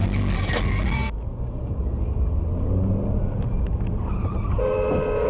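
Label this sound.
car horn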